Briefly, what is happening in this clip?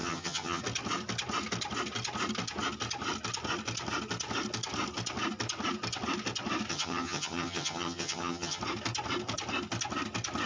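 Old stationary diesel engine running steadily with a rapid, even clatter, turning its flywheel and a flat drive belt.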